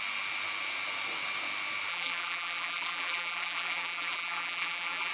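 Dremel rotary tool running at about 15,000 RPM, its 60° V-bit milling a thread into aluminium bar: a steady high-pitched whine with cutting noise.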